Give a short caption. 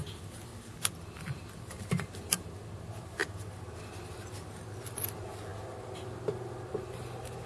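About ten light, sharp clicks and ticks at irregular intervals, as a wire rib is wound around a fly hook held in a fly-tying vise, over a faint steady low hum.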